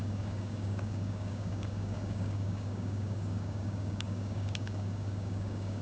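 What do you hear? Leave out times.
Steady low hum at an even level, like a room appliance or electrical hum.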